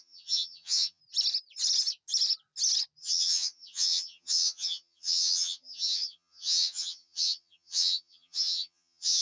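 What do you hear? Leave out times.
Sparrow nestlings giving begging calls.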